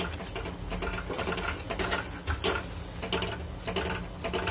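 A spoon scraping and clicking against a steel kadai as cream is stirred into thick curry gravy: irregular soft clicks and scrapes, a few a second.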